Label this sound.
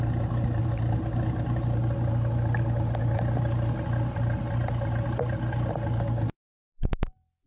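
car engine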